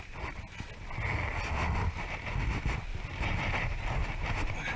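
Wind buffeting the microphone in uneven gusts, with faint knocks and rustling from handling on a boat deck.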